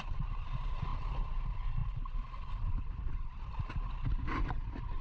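A small engine running steadily with a low rumble, a faint steady hum above it and a few light clicks.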